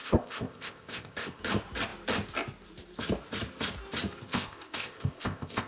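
Chef's knife chopping a white onion on a wooden chopping board: a steady run of sharp knocks, about three to four a second.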